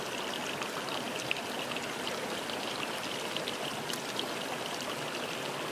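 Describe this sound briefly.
Shallow rocky stream running steadily.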